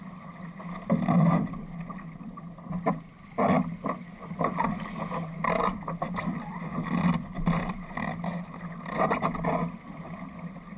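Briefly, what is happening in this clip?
Water rushing and splashing against the hull of an RS Aero sailing dinghy running downwind.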